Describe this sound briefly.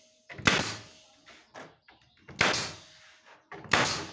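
Pneumatic pin nailer firing pins through cedrinho ceiling boards into a wooden frame.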